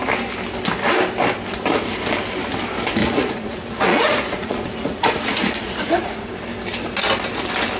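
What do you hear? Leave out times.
Zipper of a camouflage fabric tactical pouch being pulled open in a series of short rasping pulls.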